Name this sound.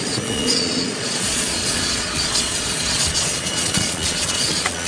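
vacuum cleaner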